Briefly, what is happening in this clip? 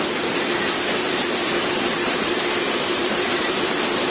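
Steady, unbroken mechanical din of seed-processing plant machinery running, with a constant hum under it.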